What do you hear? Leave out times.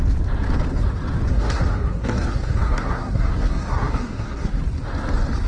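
Mountain bike rolling downhill on a dirt trail strewn with dry leaves: steady tyre noise over dirt and leaves, with a constant low rumble of wind on the microphone.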